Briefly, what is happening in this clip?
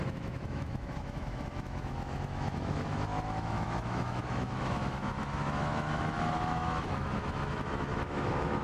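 Stock 2003 Suzuki SV650S's 645 cc V-twin engine under hard acceleration, its pitch climbing several times as it pulls out of corners and through the gears.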